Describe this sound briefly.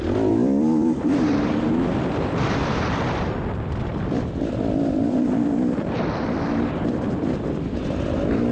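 Enduro dirt bike engine heard from the rider's helmet, revving up and dropping off again and again as the throttle is opened and closed.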